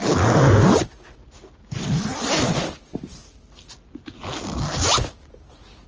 Sound effects > Human sounds and actions
Jacket zipper going up and down.